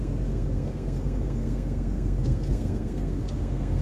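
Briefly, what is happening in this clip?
Steady low rumble of a car's engine and tyres on the road, heard from inside the cabin while driving, with a few faint clicks.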